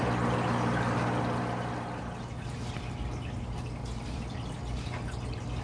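Aquarium water trickling and dripping over a steady low hum. After about two seconds it drops quieter, leaving faint drips and small splashes.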